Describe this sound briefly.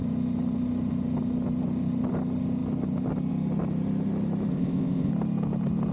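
Aprilia RS660's parallel-twin engine through a Mivv Delta Race exhaust, running at low road speed under light throttle.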